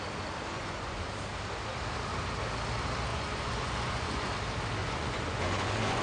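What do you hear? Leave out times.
Road traffic noise with the steady low hum of motor vehicle engines running.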